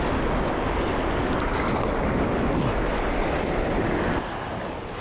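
Steady wind noise with waves washing around the pier; the level drops about four and a half seconds in.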